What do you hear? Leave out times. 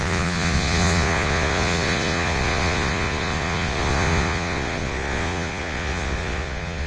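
Steady outdoor background noise: a low rumble under an even hiss, with no single sound standing out.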